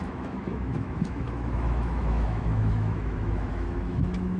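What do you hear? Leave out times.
A motor vehicle's engine running nearby, a steady low hum.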